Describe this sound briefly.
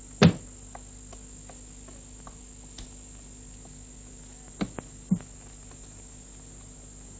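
Doors shutting.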